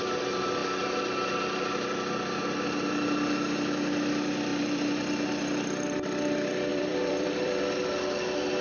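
Small crawler-type rice combine harvester running steadily as it works through standing rice, its engine and machinery making a continuous hum with several steady tones. The pitch shifts slightly about six seconds in.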